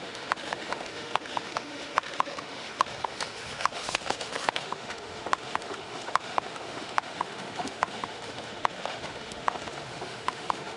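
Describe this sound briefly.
Horse walking on an asphalt road.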